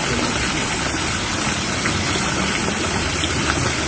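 Steady rushing outdoor background noise with a continuous high-pitched insect drone above it.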